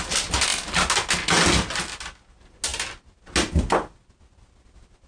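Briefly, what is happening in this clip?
A cat scrabbling in a bathtub strewn with dry kibble: kibble and claws clicking and rattling against the tub.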